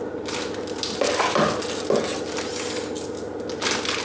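Mashed potato being spooned onto a mince-and-pea cottage pie filling with a plastic serving spoon: several light scrapes and knocks of the spoon against the bowl and dish, over a steady low hum.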